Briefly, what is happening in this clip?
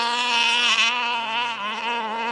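Large-scale petrol RC buggy's small two-stroke engine revving up and down again and again as it is driven hard.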